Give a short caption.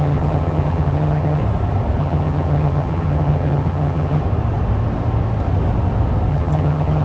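Steady road noise inside a car's cabin at freeway speed: an even low rumble of tyres and engine.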